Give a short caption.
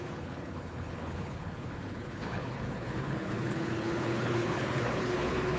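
Steady whirring hum of an electric shop fan and workshop machinery running.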